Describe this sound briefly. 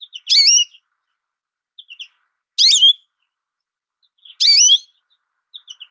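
American goldfinch calling.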